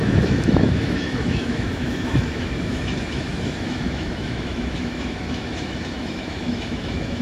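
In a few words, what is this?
passenger train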